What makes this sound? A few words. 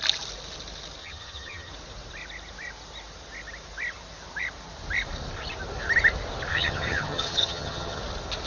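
animal calls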